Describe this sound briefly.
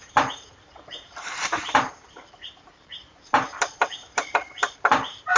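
A rooster crowing.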